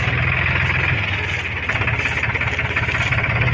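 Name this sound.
tractor engine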